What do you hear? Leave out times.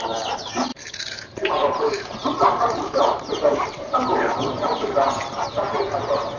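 Chickens clucking, many short calls overlapping.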